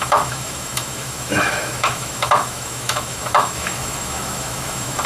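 A string of irregular sharp plastic clicks and taps as fingers press and clip connectors into place on a plasma TV's replacement Y-board.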